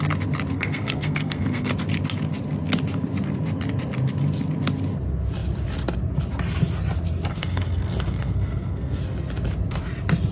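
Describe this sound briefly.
Small scissors snipping through paper, with sheets being creased, folded and rustled between cuts: many short, sharp snips.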